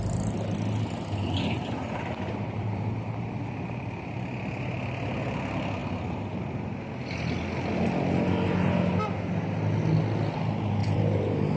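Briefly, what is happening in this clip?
Street traffic.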